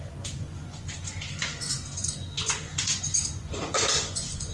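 Scattered light metallic clinks of a spoon against steel kitchen utensils as spices are measured into a steel mixing bowl, the loudest about four seconds in, over a low steady hum.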